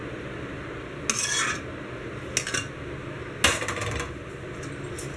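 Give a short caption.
Metal spatula scraping thick, sticky mohanthal batter out of a steel kadhai onto a steel plate, metal on metal, in repeated short scrapes and clinks at uneven intervals.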